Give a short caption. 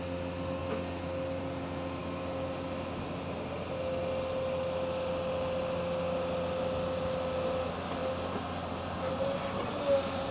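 Heavy machine running steadily as it moves over rough ground, with a constant whine over its engine.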